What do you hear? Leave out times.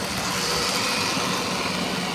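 OO gauge model trains running: a steady electric motor hum with wheels rolling on the track.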